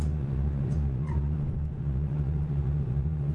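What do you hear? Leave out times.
Diesel engines of a KiHa 85 series railcar droning steadily under power as the train pulls away, heard inside the car.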